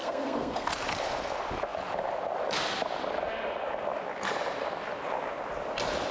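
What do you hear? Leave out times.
Hockey skates running steadily over a plastic tile rink floor.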